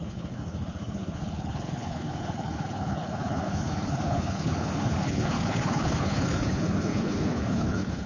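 Small motorcycle engine running, growing louder toward the middle and easing off near the end.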